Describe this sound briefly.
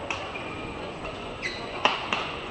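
Badminton rally: a series of sharp racket strikes on the shuttlecock.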